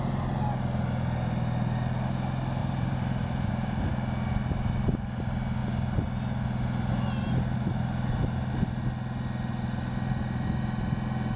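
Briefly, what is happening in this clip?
John Deere 317 garden tractor's engine running steadily at an even pitch.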